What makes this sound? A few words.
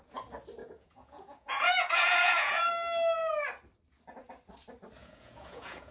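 rooster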